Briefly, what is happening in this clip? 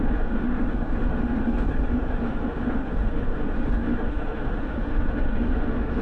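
Steady wind noise buffeting the microphone, with road rumble and a faint steady hum, from riding an electric unicycle at speed.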